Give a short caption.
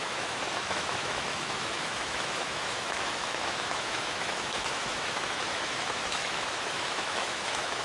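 Light rain falling steadily in a garden: an even hiss of rain with scattered individual drops ticking sharply on surfaces.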